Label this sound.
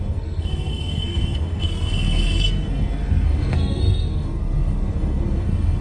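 auto-rickshaw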